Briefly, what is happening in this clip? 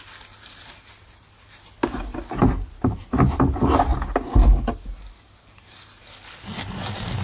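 Rustling and bumping of a handheld phone camera being moved about while a boa constrictor is handled inside its terrarium.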